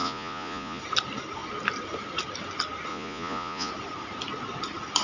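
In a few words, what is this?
chewing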